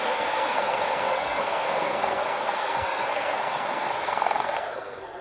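Electric hedge trimmer running steadily with a high whine as its reciprocating blades cut through ripe wheat stalks. Near the end it is switched off and winds down, the whine falling in pitch.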